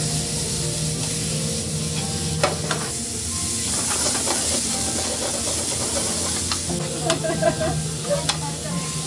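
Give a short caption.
Sliced onion and meat sizzling loudly as they are stir-fried in a frying pan, with a steady low hum and the utensils clicking against the pan now and then.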